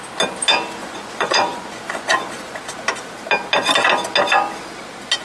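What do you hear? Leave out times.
Light metallic clicks and ticks from a brake caliper bracket and its pad clips being handled against the rotor.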